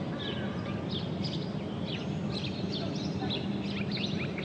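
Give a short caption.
Many small birds chirping in quick, overlapping calls over a low, steady outdoor rumble.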